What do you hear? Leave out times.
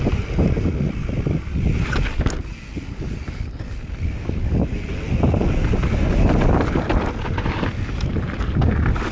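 Mountain bike descending a rough rock-and-dirt trail: wind buffeting the camera's microphone over the rumble of knobby tyres on dirt and rock, with the bike rattling and clattering over bumps. Loudness varies.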